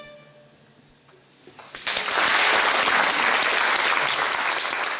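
The last note of violins and cello dies away, a brief hush follows, and then audience applause breaks out about two seconds in and keeps going.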